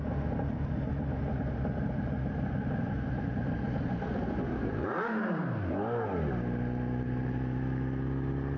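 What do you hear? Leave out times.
Kawasaki Z1000 inline-four motorcycle engine running through a 4-into-1 aftermarket exhaust while riding.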